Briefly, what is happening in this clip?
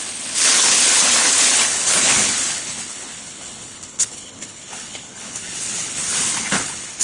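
Sharp snaps and cracks of bamboo and dry twigs.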